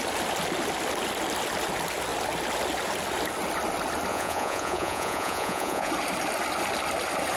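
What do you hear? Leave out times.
Shallow stream of water running and babbling over stones and a small rock ledge, a steady rush.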